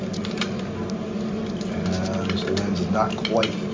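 Light plastic clicks and taps as the clear plastic cornea piece of an anatomical eye model is fitted back into place, over a steady low hum.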